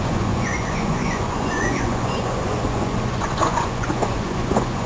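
Model Newcomen atmospheric engine working in live steam: a few light clicks in the second half over a steady low hum, with faint short squeaks earlier.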